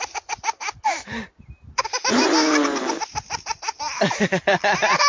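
Baby belly laughing in quick rhythmic bursts, with a brief pause about one and a half seconds in, and a man laughing along.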